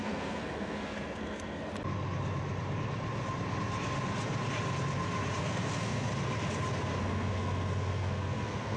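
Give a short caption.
Freight train cars, tank cars and autoracks, rolling past: a steady rumble and rattle of steel wheels on rail.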